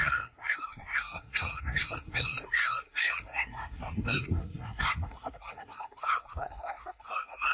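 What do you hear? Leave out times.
A litter of German Shepherd puppies crying, many short high-pitched calls overlapping almost without a break.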